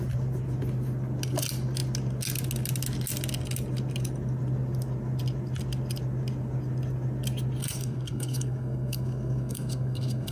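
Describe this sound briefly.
Small plastic clicks and taps of LEGO Technic pieces being handled and fitted together, scattered irregularly.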